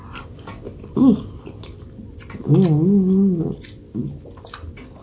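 A person chewing a mouthful of shrimp, with soft wet mouth clicks, and humming "mmm" in enjoyment: a short hum about a second in, then a longer, wavering one near the middle.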